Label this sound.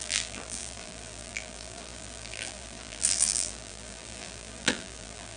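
spice grinder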